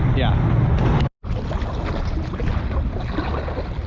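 Roadside traffic noise with a short spoken 'yeah', then an abrupt cut about one and a half seconds in to water sloshing and splashing around legs wading through a shallow river.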